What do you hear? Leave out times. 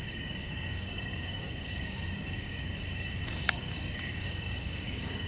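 Crickets in a night chorus, a steady high-pitched trill at several pitches, over a faint low rumble.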